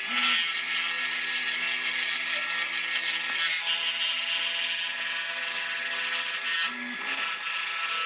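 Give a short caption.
Kit-built CPC-RC55 CNC carving machine cutting wood: the spindle whines steadily while the bit hisses through the wood.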